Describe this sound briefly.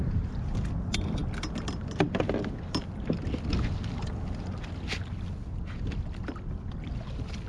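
Wind noise on the microphone over a kayak on choppy sea, with water lapping at the hull and scattered small knocks and clicks throughout.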